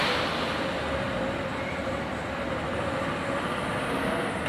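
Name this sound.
machinery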